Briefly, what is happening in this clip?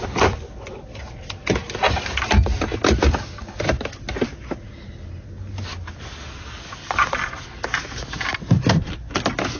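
Clicks, knocks and rattles of hands working a car's interior fittings, including the key fob and the sliding cover over the centre-console cupholders.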